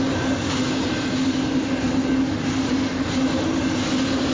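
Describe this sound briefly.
Double-stack intermodal container train rolling past close by: a steady, loud rumble of steel wheels on rail with a continuous run of fine clicks from the wheels, and a faint thin high ring over the top.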